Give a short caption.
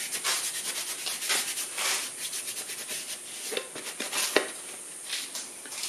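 Clear plastic eye shield being fitted to a bench grinder and wiped with a cloth.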